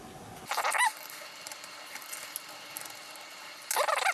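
Two short, high, wavering squeaks, about a second in and near the end: a tiny Phillips screw squeaking as a jeweler's screwdriver turns it out of the Blade Inductrix FPV's plastic frame.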